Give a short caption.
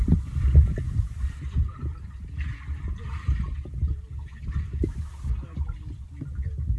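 Underwater sound picked up by a phone held below the water's surface.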